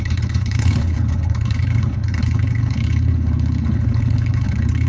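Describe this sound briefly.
Indian Springfield V-twin motorcycle on Rinehart Racing exhaust starting up.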